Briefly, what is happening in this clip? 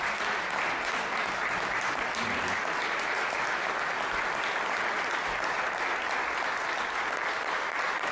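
Room full of people applauding.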